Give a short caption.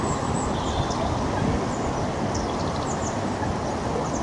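Steady low outdoor rumble, with short, faint, high chirps from small birds scattered through it.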